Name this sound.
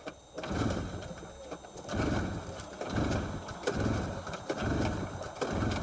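snowmobile engine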